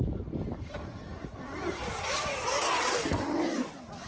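Dirt bike motor rising and falling in pitch as the bike rides through a concrete skatepark bowl, growing louder as it comes closer, with a sharp thud a little after three seconds in.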